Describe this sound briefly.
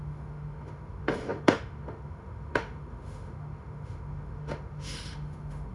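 Makruk (Thai chess) pieces being moved by hand and set down on the board: a handful of light, sharp knocks.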